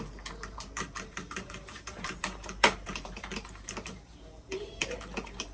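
A quick, irregular run of light clicks and taps at several a second, with one sharper knock about three seconds in and a brief lull a little past four seconds.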